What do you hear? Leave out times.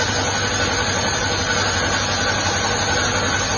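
Steady machine running noise with a high hiss and a low hum.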